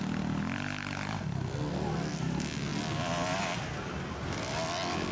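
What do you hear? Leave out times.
Motocross bike engines revving hard, their pitch rising and falling again and again, with more than one bike heard at once at times.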